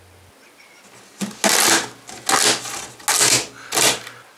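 Hard plastic parts being handled: four loud scraping, rattling bursts, each under half a second and spaced a little under a second apart, as a corrugated plastic duct hose and a plastic outlet adapter are worked at the front of a portable air conditioner.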